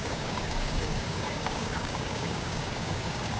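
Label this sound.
water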